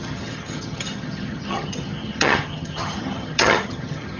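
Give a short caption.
Steel cleaver chopping raw fish into pieces on a thick wooden chopping block.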